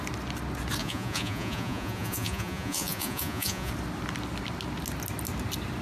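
Soft plastic pouch of mayonnaise being squeezed out over a bowl of salad: scattered small crackles and clicks, with a quick run of sharper ones about two and a half seconds in.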